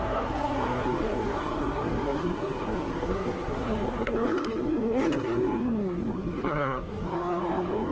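Yamaha R6's inline-four engine running under way, heard from the rider's seat with wind rushing past. The engine note eases down slowly, makes a couple of quick swoops in pitch about halfway through, then holds steady at a lower pitch and starts to climb near the end.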